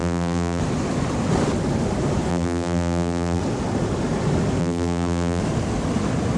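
Steady rushing of flowing water, an even noise that holds at the same level throughout with no distinct events.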